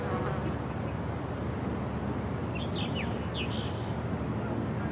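Steady outdoor background noise with an insect buzzing, and a few short, high chirps about three seconds in.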